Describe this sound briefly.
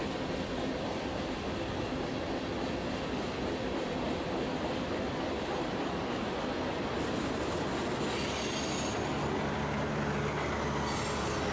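Freight cars of a mixed freight train (tank cars and covered hoppers) rolling past with a steady rumble of wheels on rail.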